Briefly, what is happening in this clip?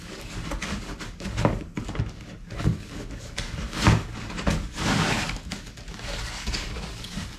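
Foam packing insert being worked loose inside a cardboard box: irregular rubbing and scraping of foam against the box, with a few sharper knocks.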